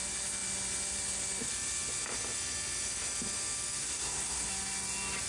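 Rotary tool (moto tool) with a wire cup brush running steadily, a whine with a grinding hiss as it polishes the metal electrical-pickup contact on a model locomotive's truck frame.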